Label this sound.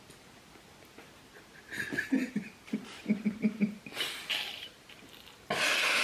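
beep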